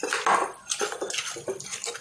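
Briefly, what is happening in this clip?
Spoon stirring thick chocolate batter in a bowl.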